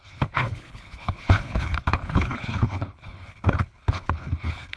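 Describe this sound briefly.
A small plastic snow shovel scraping and scooping snow, with crunching snow and irregular knocks. Jacket and mitten rustle rubs close against a body-worn camera.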